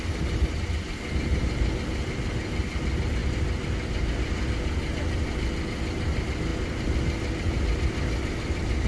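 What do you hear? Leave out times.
Steady low rumble of road vehicle engines, typical of traffic idling at a closed level crossing.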